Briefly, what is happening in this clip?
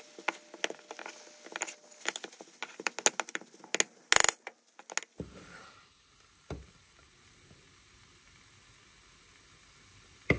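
Food sizzling in a frying pan while a spatula stirs and scrapes, with many small clicks against the pan.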